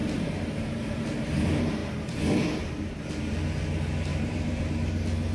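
1976 Ford Torino's engine idling steadily, swelling briefly in the middle.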